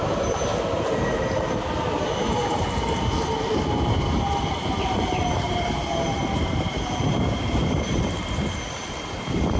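Kawasaki–Sifang C151A MRT train arriving and slowing, its motors whining in several tones that fall in pitch as it brakes, over a steady rumble of the train on the track. Near the end, a few louder bursts of low rumbling noise.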